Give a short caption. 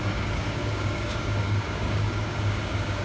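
A 1400 kW pulverised coal and wood powder burner firing, with its blower fan running: a steady, loud rush of flame and air with a low hum and a thin steady whine, unchanged throughout.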